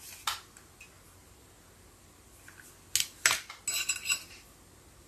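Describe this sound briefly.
Small hard objects clinking and knocking together in three short clusters, some knocks with a brief ring.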